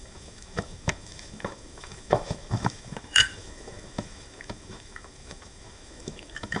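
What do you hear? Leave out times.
People chewing food.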